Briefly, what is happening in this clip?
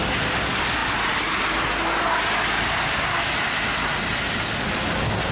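MAN single-deck city buses running in traffic.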